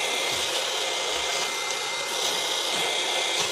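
Steady rushing hiss of blown air, with a faint thin steady whine above it.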